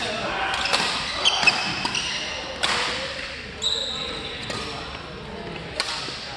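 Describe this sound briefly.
Badminton rackets striking a shuttlecock in a doubles rally: a dozen or so sharp hits at irregular intervals, echoing in a large gym, with short squeaks of court shoes on the floor.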